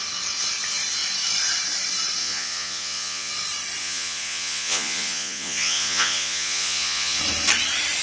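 Small toy RC helicopter's electric motors and rotor blades whining steadily in flight. The pitch dips and rises with clicks about five seconds in, and there is a sharp knock near the end as it comes down on the ground.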